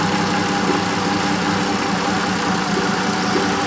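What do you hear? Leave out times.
Subaru Justy's freshly rebuilt 1.2-litre three-cylinder engine idling steadily.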